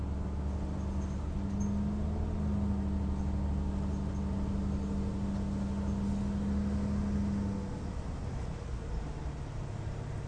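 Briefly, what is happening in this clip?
Inside a New Flyer DE60LFR diesel-electric hybrid articulated bus under way.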